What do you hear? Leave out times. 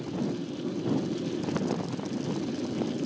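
Mountain bike riding on a dirt trail.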